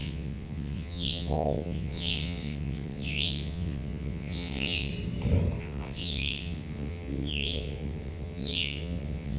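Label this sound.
bird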